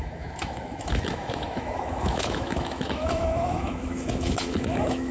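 Kick scooter rolling over a concrete sidewalk, its wheels and frame giving off irregular clicks and rattles over the pavement, with a few short squeaky chirps in between.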